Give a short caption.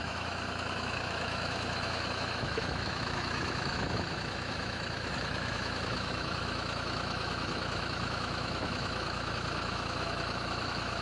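Tractor engine running steadily while driving the hydraulic rotating brush that sweeps sand dust off solar panels.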